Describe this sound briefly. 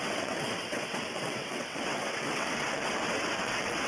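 Massed firework rockets hissing as they spray sparks, merging into one continuous rushing roar.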